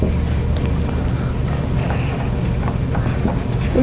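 Pencils scratching faintly on paper as several people write at a table, over a low steady hum.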